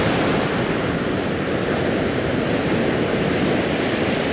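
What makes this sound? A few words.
ocean waves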